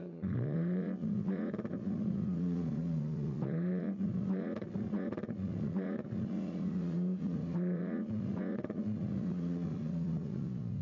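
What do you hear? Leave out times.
Toyota Tundra TRD Pro's twin-turbo V6 through a Carven cut-and-clamp muffler and resonator-free TRD axle-back exhaust, accelerating hard with a deep, throaty note that climbs in pitch, drops at a gear change and climbs again.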